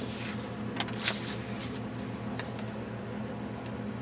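Paper leaflets rustling and crinkling as they are handled, with two sharp crinkles about a second in and a few lighter ones later, over a steady low hum.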